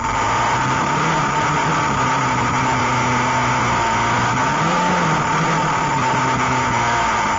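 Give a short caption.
Loud ATV engines running, their pitch rising and falling several times as the riders throttle up and ease off.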